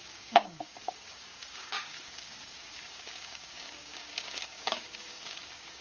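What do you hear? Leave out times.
Plastic bags and a powder packet rustling and crinkling as they are handled, with a few sharp clicks from containers being set down.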